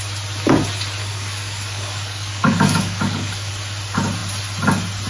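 Kitchen knocks and taps from cooking work: one sharp knock just under half a second in, then a run of about six shorter knocks over the last three seconds, over a steady low hum.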